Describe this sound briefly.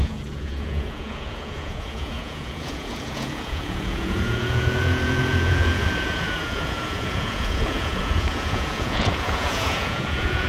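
A motor vehicle on the move: steady engine rumble and road noise, with a thin whine that slowly falls in pitch and later rises again.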